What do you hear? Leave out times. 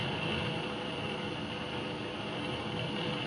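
Handheld gas torch on a small gas canister burning with a steady hiss, its flame heating the hub of a paramotor pulley wheel so the bearing will slide in.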